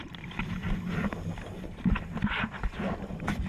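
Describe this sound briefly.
Scuba diver breathing through a regulator underwater.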